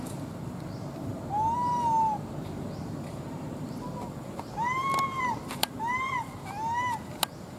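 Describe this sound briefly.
Macaque coo calls.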